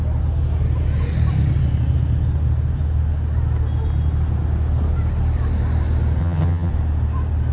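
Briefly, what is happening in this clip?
City traffic ambience: a steady low rumble of road traffic.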